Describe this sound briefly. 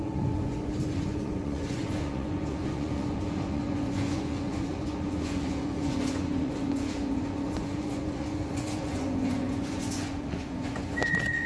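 Electric hum and rumble inside an Irish Rail 8520 class DART electric train as it runs along, with steady humming tones.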